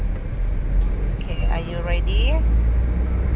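A steady low rumble throughout, with a short bit of a voice about one and a half seconds in.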